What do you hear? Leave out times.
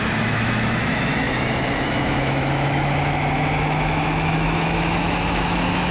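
Stock Beijing X7's 1.5-litre turbo engine on a chassis dyno doing a baseline power run. After a short steady stretch and a brief break.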